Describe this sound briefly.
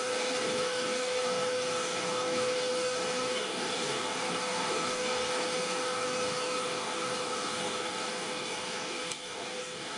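Router mounted in a homemade router table running at speed with a steady whine, its bit spinning.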